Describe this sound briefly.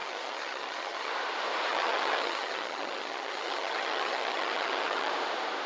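Waves breaking on a beach.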